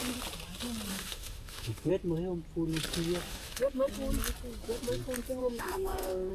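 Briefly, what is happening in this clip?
People talking quietly in Vietnamese, speech only.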